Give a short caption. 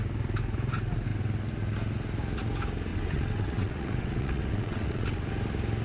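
Small gasoline engine of a ride-on speedway race car running steadily while driving along the track, heard from aboard the car. Many short clicks and ticks sound over the engine.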